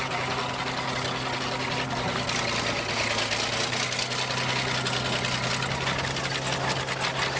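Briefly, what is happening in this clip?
Bulldozer engine running steadily.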